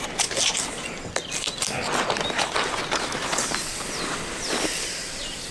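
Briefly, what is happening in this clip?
Bark being cut and peeled from a standing mimosa trunk with a knife.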